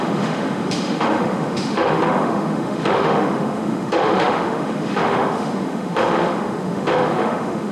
Orford Ness National Trust nature reserve, Suffolk. - Lab 1
Atomic Weapons Research Establishment derelict building (LAB 1). DPA 4060 pair (30cm spacing) / SoundDevices 702.
Woodbridge, Suffolk, UK, 31 January 2016